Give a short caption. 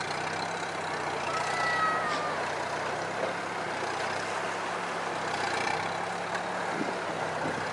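Small beach tractor's engine running under changing load, its note stepping up and down as it works a motorboat on the sand.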